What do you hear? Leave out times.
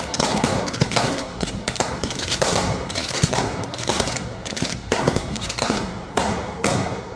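Fireworks going off.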